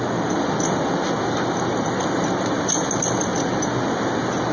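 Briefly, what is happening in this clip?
Metal ID tags on a husky's collar jingling and clinking in a few short, sharp bursts as the dog leans into the basket to sniff the puppy.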